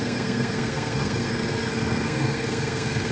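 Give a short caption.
Workshop sounds.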